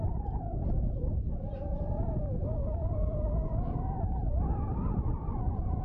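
Wind buffeting the microphone, a heavy low rumble, with a steady whine whose pitch wavers slightly running throughout.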